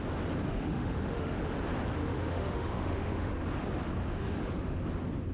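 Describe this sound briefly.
A 2003 Yamaha XT225's single-cylinder four-stroke engine running steadily under way, mixed with heavy wind buffeting on the microphone.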